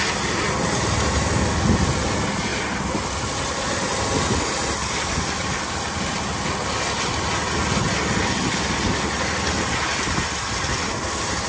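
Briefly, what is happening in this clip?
Sponge boat's engine running steadily with a low pulsing rumble, under a constant rushing hiss.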